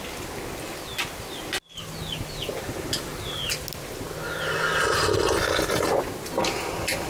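Small birds chirping faintly in short falling notes, with a few sharp clicks. About four and a half seconds in comes a louder rough, noisy stretch of sipping and slurping from metal cups.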